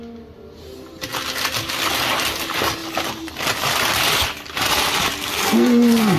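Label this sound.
plastic wrap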